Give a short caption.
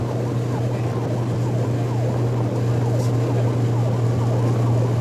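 Fire truck responding with its siren sounding, heard from inside the cab over a steady low engine drone.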